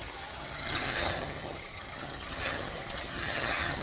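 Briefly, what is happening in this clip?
Case 580E backhoe loader's diesel engine running.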